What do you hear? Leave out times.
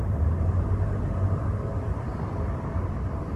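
Steady low outdoor rumble of city ambience, with no distinct events.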